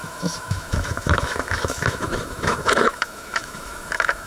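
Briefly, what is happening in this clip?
Handling noise as a handheld camera is picked up and carried around.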